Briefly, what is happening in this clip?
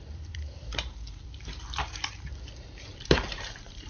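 Glossy clear slime full of tiny beads being kneaded and pressed by hand.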